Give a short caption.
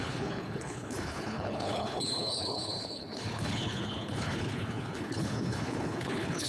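Basketball game sounds on a wooden gym floor: the ball bouncing and players moving on the boards, with several sharp thuds.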